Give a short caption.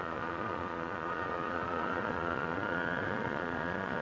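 Boeing B-52 Stratofortress jet engines spooling up on the ground.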